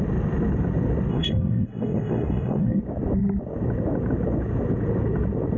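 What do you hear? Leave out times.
TVS XL100 moped's small single-cylinder four-stroke engine running.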